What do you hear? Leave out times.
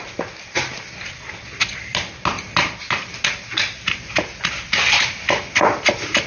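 Stone pestle pounding red chillies and shallots in a stone mortar.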